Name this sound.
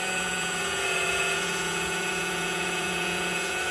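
hydraulic pump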